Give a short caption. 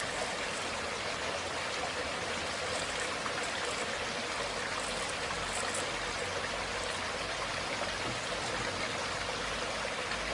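A steady, even hiss throughout.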